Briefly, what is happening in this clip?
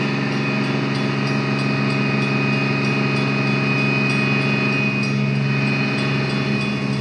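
Diesel locomotive engine running steadily, a held drone of several steady tones.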